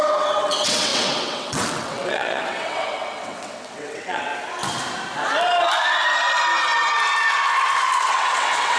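A volleyball rally in a gym hall: a few sharp hits on the ball ring out in the hall, mixed with players' shouts. From about five and a half seconds in, a long, held shout of young female voices follows.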